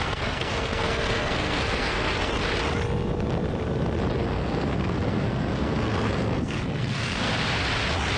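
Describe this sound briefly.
Motorcycle engine pulling away and accelerating.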